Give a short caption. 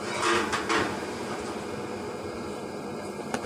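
Metal baking tray clanking against the oven rack as it is pulled out of the oven.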